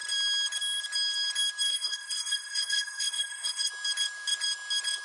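Small DIY CNC router milling wood: the spindle and motors give a steady high-pitched whine, and the cutting noise pulses about three times a second as the bit works around the pocket.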